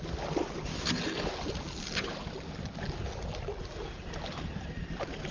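Wind buffeting the microphone over lapping lake water, with two brief sharper rustles about one and two seconds in from handling the spinning rod and reel.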